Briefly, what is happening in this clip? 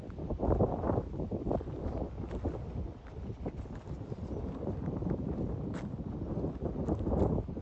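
Gusty wind buffeting the microphone, a loud rumbling rush that rises and falls from moment to moment as a storm moves in.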